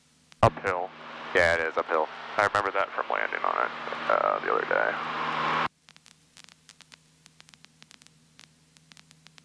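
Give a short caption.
Voices over a cockpit radio and headset feed, with static: three stretches of talk separated by quiet gaps with faint clicks.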